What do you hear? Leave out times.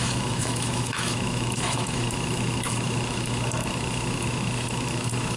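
A plastic fork clicking and scraping against a plastic takeout bowl as pasta is scooped up. There are a few sharp clicks.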